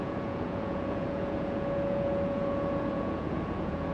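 Steady mechanical hum and hiss of a train station platform hall, with a constant mid-pitched tone and a fainter higher tone above it.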